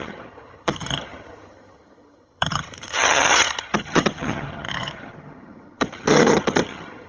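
Aerial fireworks from consumer multi-shot cakes firing and bursting overhead: sharp separate bangs, then a rushing hiss with a run of bangs a little past two and a half seconds in, and a tight cluster of bangs about six seconds in, fading away near the end.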